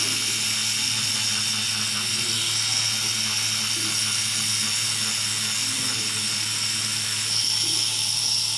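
Tattoo machine running steadily as colour is laid in, an even electric buzz with a low hum and a high whine that doesn't break.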